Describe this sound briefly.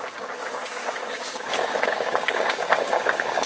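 Food sizzling as it fries in a pan.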